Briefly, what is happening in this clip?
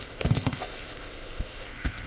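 Typing on a computer keyboard, sped up to double speed.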